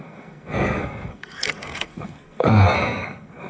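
A man breathing hard in heavy exhales while fighting a fish on a spinning rod, three breaths about a second apart. The loudest, about two and a half seconds in, ends in a low grunt. A few brief ticks come just before the middle.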